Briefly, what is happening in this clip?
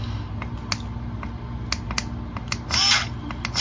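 Small battery-powered portable mini blender running with water inside to rinse it, its motor weak from a low battery. Scattered clicks run through it.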